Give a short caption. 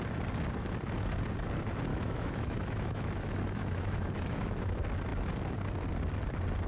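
Can-Am Outlander XMR 1000 quad's V-twin engine running hard at steady speed, with wind buffeting the onboard microphone.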